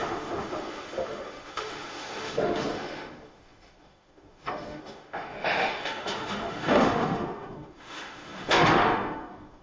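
Corrugated steel roofing sheet being slid, lifted and handled over wooden purlins: the thin metal scrapes and rattles in a series of irregular knocks, with the loudest clatter about eight seconds in as the sheet is laid onto the frame.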